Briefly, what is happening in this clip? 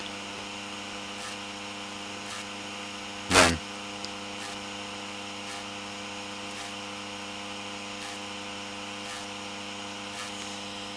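Steady electrical hum made of several constant tones.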